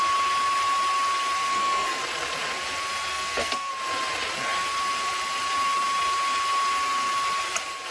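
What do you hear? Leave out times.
Mini lathe running at about 1150 rpm with a steady high whine, which sags slightly in pitch now and then, while a twist drill in the tailstock bores into the spinning workpiece.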